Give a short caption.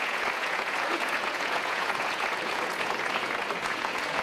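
A large audience applauding steadily.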